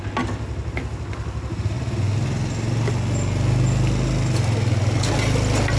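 A small engine running with a low, evenly pulsing rumble that grows louder about two seconds in and cuts off abruptly near the end. A few light knocks and clatters sound over it.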